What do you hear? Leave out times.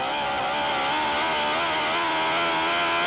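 Dwarf race car's motorcycle engine at racing revs, heard onboard.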